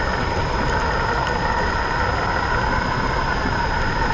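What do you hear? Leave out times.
Steady mechanical hum heard underwater, with a few faint clicks.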